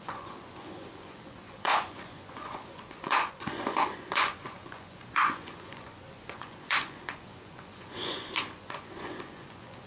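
Plastic snap-fit catches of an HP Folio laptop battery's cover clicking shut one by one as the cover is pressed back onto the casing. There are about six sharp "tik" clicks spread over several seconds, and each one is a catch locking. Faint plastic handling rustle comes near the end.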